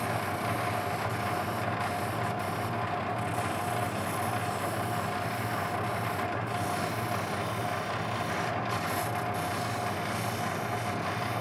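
Lapidary cabbing machine running steadily with a constant whine, an opal held against its wet 600-grit soft diamond wheel to smooth and round off the stone's edges.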